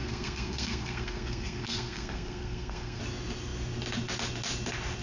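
Black flexible air-dolly hoses and their plastic T-connector clicking and knocking as the hoses are pushed together by hand: a few scattered clicks, the sharpest about one and a half seconds in and a quick cluster of them between four and five seconds.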